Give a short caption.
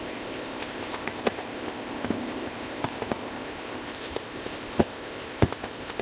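Steady rain: an even hiss with irregular sharp drop ticks scattered through it.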